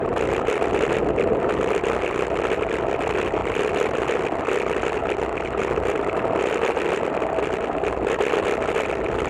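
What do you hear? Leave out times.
Steady wind and rolling noise of a bicycle ride, mixed with the hum of motor traffic on the roadway alongside.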